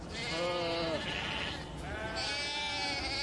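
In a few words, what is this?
sheep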